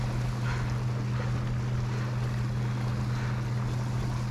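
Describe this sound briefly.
Water rushing and churning from a warm-water discharge outflow, steady throughout, with a constant low hum underneath.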